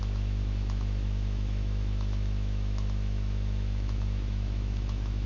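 Computer mouse clicking faintly about six times, spread out, over a steady low hum.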